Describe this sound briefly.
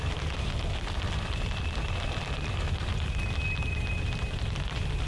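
Low, steady wind rumble with a dense crackling rustle, and a few thin, held high whistle-like tones.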